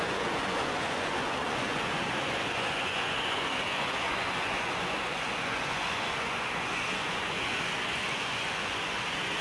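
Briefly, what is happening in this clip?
Airbus A321 jet engines at taxi power as the airliner lines up on the runway.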